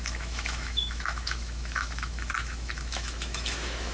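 Boston Terrier puppy eating from a metal bowl: irregular chewing and biting clicks, several a second.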